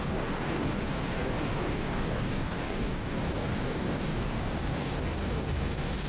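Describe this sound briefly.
Steady rushing noise of wind and surf on a beach, heavy in the low end, with a few faint clicks from bamboo skewers being handled on a wire grill.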